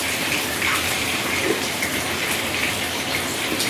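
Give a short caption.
Fish frying in hot oil in a pan.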